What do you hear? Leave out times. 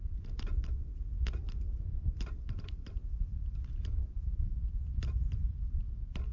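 Great spotted woodpecker pecking at food on a feeder.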